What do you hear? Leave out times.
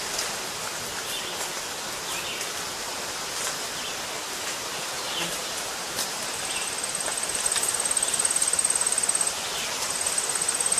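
Insects buzzing.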